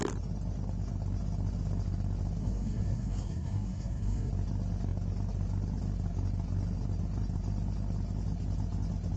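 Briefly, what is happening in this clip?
347 cubic-inch stroker small-block Ford V8 with AFR cylinder heads idling steadily, heard through a full 2.5-inch exhaust with Borla mufflers.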